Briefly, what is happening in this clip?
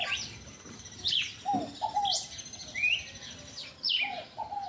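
Several birds calling and chirping at once.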